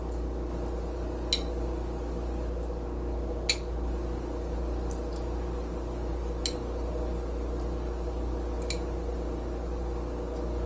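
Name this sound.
spoon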